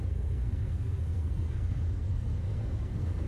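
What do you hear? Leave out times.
Norfolk Southern double-stack intermodal freight train rolling past at close range: a steady, deep rumble of steel wheels on rail and of the well cars going by.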